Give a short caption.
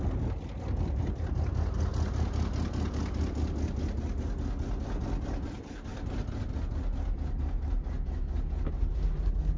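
Ford 370 big-block V8 of a 1980 Ford LN700 truck running with its carburetor open and air cleaner off, just brought to life on starting fluid and choke.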